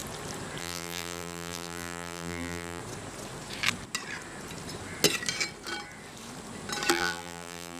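Cashew paste poured into a large steel pot of simmering curry, followed by a few sharp metal clinks against the pot, a ladle among them. The loudest clink, near the end, rings briefly.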